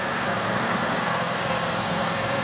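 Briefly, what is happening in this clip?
Lawn mower engines running steadily.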